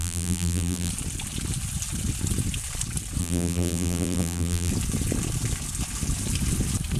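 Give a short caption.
Spring water trickling and dripping off a limestone rock face and splashing onto the wet ground below, heard as a steady hiss over a heavy, uneven low rumble.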